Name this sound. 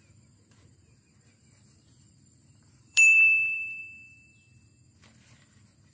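ding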